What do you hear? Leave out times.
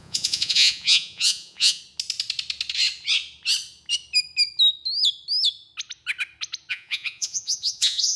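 Long-tailed shrike singing hard.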